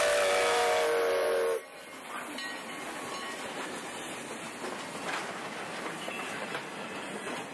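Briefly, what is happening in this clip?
Steam whistle of a 1907 Baldwin 2-6-0 steam locomotive blowing a series of long and short blasts.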